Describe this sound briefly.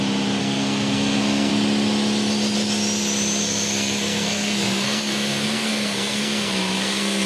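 Diesel engine of a Limited Pro Stock pulling tractor run hard under load down the track, its steady note wavering up and down as it hauls the sled.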